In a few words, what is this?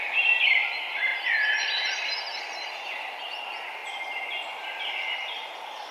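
songbird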